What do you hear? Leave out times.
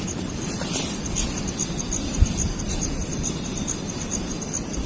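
Night insects calling: a steady high-pitched trill with an evenly pulsing chirp just below it, over a low rushing noise.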